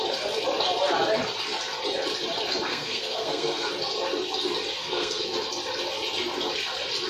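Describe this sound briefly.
Water running and splashing in a tiled shower stall as it is being cleaned, a steady rushing with small irregular changes.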